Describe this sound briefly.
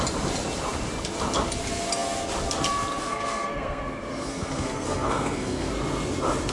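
Scraping, rustling and knocking of rope, gear, boots and clothing against rock during an abseil down a narrow shaft.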